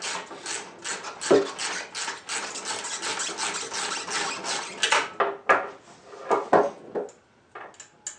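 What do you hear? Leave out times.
Metal and plastic parts of a power wheelchair base being unbolted and handled.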